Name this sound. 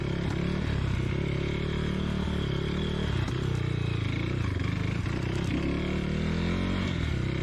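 motorcycle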